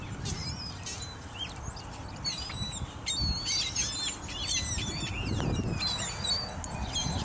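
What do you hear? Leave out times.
A feeding flock of gulls, Canada geese and wild turkeys, with many short, high, overlapping bird calls and the flapping of wings as gulls take off and land, over a steady low rumble.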